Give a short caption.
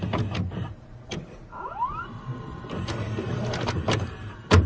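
Clicks and knocks of hands and tools working on metal car parts.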